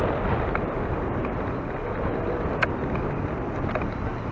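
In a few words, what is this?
traffic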